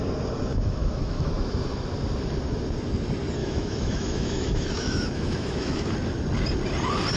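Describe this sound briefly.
Traxxas E-Maxx RC monster truck with a Hobbywing EZRUN 2200 kV brushless motor on 6S, driving over gravel.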